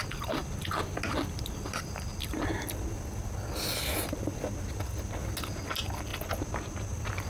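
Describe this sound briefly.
Close-miked chewing and mouth sounds of a person eating egg chow mein noodles: many short, sharp clicks. A metal fork scrapes and clinks on the plate between mouthfuls.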